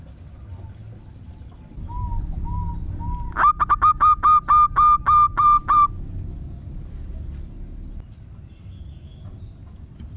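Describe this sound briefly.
Zebra dove (perkutut) singing.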